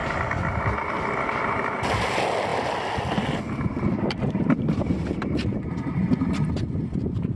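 Stunt scooter wheels rolling with a rumbling hum and wind on the microphone. From about halfway there are irregular sharp clacks and knocks as the scooter rides over deck boards.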